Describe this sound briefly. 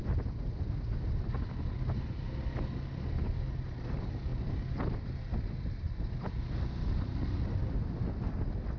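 Single-cylinder 250cc trail motorcycle engine running at a steady cruise on a gravel road, with wind buffeting the microphone.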